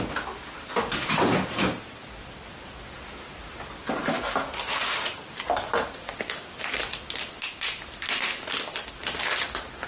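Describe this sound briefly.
Cardboard packaging being handled.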